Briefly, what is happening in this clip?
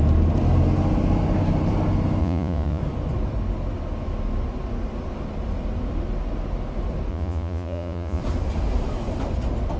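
Toei city bus heard from inside the cabin.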